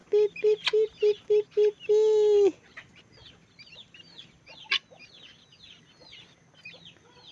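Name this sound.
guineafowl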